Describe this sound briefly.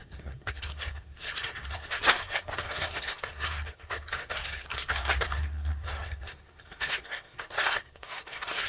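Clear plastic binder sleeves rustling and crinkling as pages of photocards are handled and turned in a ring binder.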